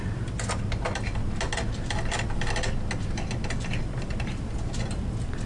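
Irregular light clicks of a screwdriver tightening down a CPU heat sink's screws in a workstation case, in small clusters of a few clicks each.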